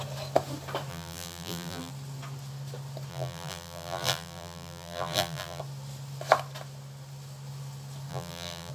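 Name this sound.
knife chopping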